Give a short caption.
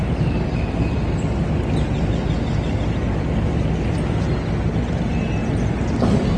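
Outdoor ambient noise.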